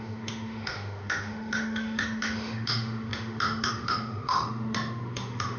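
A run of short, sharp clicks or taps, irregularly spaced at roughly two a second, over a low steady electrical hum.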